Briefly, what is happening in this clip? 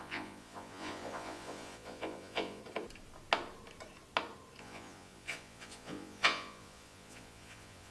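Irregular clicks and light metallic ticks from a bicycle's mechanical disc brake caliper being adjusted on the front wheel, ending in a quick run of clicks as the caliper's red pad-adjustment knob is turned by thumb.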